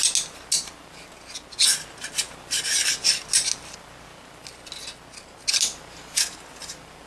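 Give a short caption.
AR-15 charging handle and upper receiver being fitted together by hand: a string of short metallic scrapes and clicks as the parts slide in and seat.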